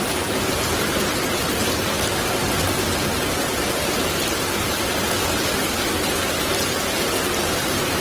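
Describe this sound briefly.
Heavy rain pouring steadily onto leaves and a puddled paved lane.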